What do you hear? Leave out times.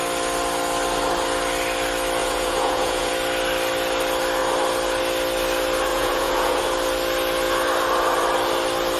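Pressure washer running and blasting a high-pressure water jet onto a rusty metal plate. The spray makes a steady hiss over a constant whine from the machine.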